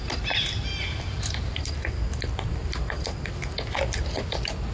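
A macaque chewing food: a run of faint, irregular crisp clicks and crunches.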